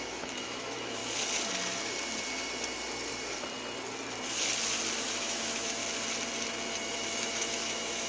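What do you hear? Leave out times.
Shark upright vacuum cleaner running steadily over a rug, a constant motor hum with a high whine.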